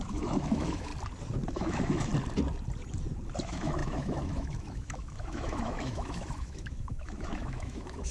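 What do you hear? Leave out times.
Water sloshing and splashing against the hull of a small wooden boat as it is paddled, with a steady low rumble under it.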